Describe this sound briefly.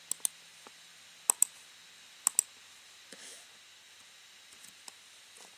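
Sharp computer mouse and keyboard clicks, often in quick pairs, as code is copied and pasted.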